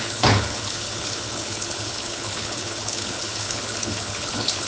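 Strips of yeasted pişi dough deep-frying in a pan of hot oil: a steady sizzle full of fine crackles. There is a single short knock about half a second in.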